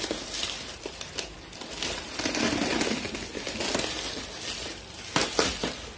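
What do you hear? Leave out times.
Scissors cutting open a bubble-wrap parcel.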